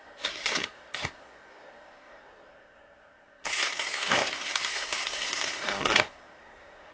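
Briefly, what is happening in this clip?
Stick welding arc crackling and sizzling as the electrode burns against steel bars, in about nine separate bursts.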